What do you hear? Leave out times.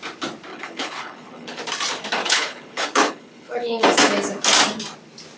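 Low voices talking, with rustles and clicks of medical supplies being handled at a crash cart.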